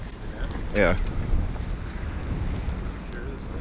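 Wind buffeting a phone's microphone over choppy river water: a loud, uneven low rumble that swells about a second in.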